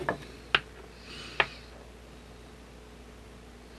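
Several faint, sharp clicks and taps of a small metal hand tool on the wires and solder joints of a drone ESC, most in the first two seconds with a brief scratchy rustle, and one more click near the end.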